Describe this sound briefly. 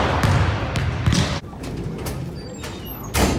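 Basketball dribbled on a gym's hardwood court.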